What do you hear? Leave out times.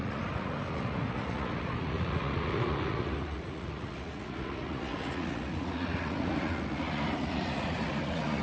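Boeing 737-800's CFM56-7B turbofans on landing approach: a jet rumble and whine that grows steadily louder as the airliner nears.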